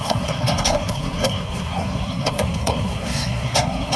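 Scattered, irregular metal clicks and taps of a hand tool working a truck's wiring connection, with one sharper click about three seconds in, over a steady low hum.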